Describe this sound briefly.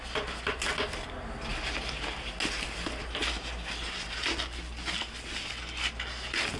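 Tissue paper rustling and crinkling as it is unfolded and pulled apart by hand, with a handful of sharp clicks and taps.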